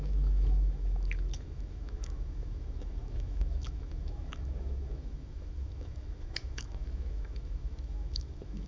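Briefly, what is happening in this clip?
Close-miked wet chewing and mouth sounds of a person eating oxtail tagine in tomato sauce, with frequent sharp lip smacks and clicks.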